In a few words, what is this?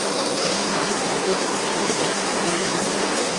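background noise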